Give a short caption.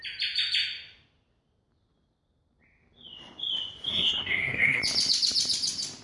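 White-rumped shama singing.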